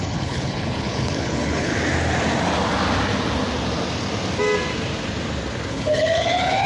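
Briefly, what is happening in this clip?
Fire engine siren on a water carrier.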